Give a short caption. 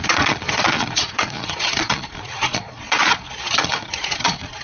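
Two Beyblade Burst spinning tops (Lord Fafnir and Astral Spriggan) clashing in a plastic battle stadium.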